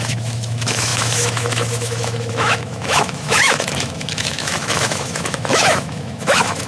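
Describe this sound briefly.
Bag zipper pulled in several short quick strokes.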